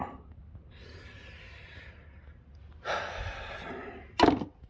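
A person breathing close to the microphone: a faint breath about a second in, a louder breath about three seconds in, then a short sharp sniff near the end.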